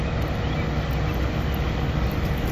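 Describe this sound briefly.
Steady low rumble of a sternwheel paddleboat under way, heard across open water with wind noise on the microphone.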